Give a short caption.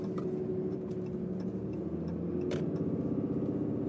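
Car engine and road noise heard from inside the cabin while driving: a steady hum whose pitch drifts slightly, with a few faint clicks.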